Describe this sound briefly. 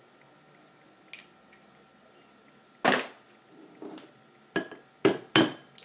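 Raw eggs being knocked against the rim of a ceramic bowl to crack them: a handful of sharp taps.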